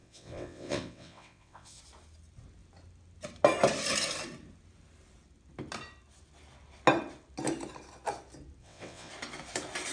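TOAKS titanium mugs and a small titanium wood-burning stove being handled on a wooden table: irregular light metallic knocks and clinks as the stove is pulled out and slid into a mug, with a brief rustle or scrape a little over three seconds in.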